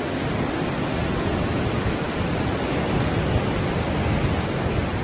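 Steady wash of ocean surf breaking on the beach below, with an uneven low rumble underneath.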